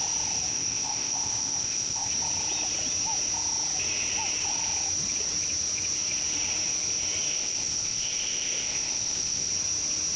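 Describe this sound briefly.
Bush ambience.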